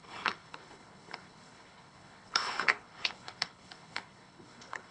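A few light clicks and taps of wooden blocks being handled and set down on a workbench, spaced irregularly, the loudest a small cluster near the middle.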